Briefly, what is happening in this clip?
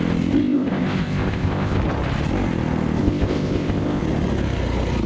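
Kawasaki dirt bike engine heard from on board, its pitch climbing and dropping again and again as the rider works the throttle along the trail.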